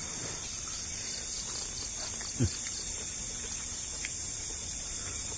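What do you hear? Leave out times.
Night insect chorus, crickets chirring steadily in a high, evenly pulsing drone.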